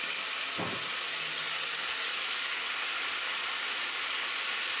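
Ground beef frying in olive oil in a shallow pan, with a steady sizzle.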